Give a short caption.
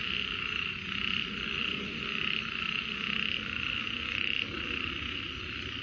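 A dense chorus of many frogs calling at once, steady and unbroken, over a low rumble.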